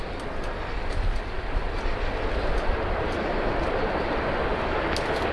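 Wind buffeting the microphone and tyres rolling over a dirt trail, a steady rumbling rush with scattered sharp clicks and rattles.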